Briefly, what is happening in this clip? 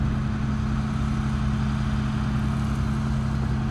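A John Deere tractor's diesel engine pulling a plough through stubble, a steady low drone.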